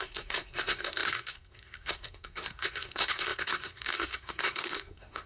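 A Lego-brick 3x3 puzzle cube being turned quickly by hand while it is scrambled: fast runs of plastic clicking and clacking from the turning layers, with short pauses about two seconds in and near the end.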